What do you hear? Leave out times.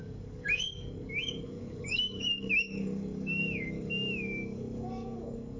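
Hill myna whistling.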